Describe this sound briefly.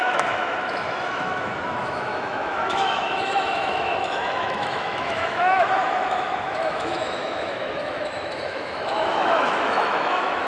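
Live basketball in an indoor gym: a basketball bouncing on the hardwood court, with shouting voices of players and spectators echoing in the hall throughout.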